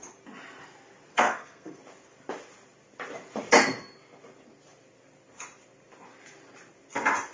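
Metal oven parts and tools being handled: about six separate sharp knocks and clatters, the loudest a bit before halfway with a brief ringing tone.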